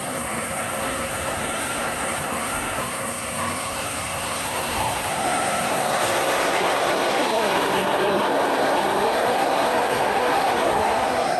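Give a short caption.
A road train's diesel engine runs as it drives through floodwater over the road.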